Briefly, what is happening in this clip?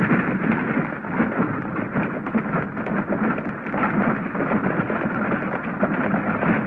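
Galloping horses pulling a stagecoach: a loud, dense clatter of hooves and rattling wheels.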